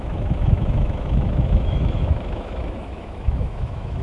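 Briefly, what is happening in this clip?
A vehicle's engine running, with irregular low rumbling gusts of wind on the microphone and some voices in the background.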